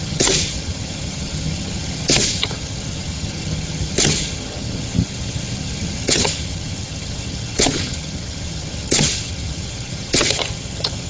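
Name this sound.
airsoft pistol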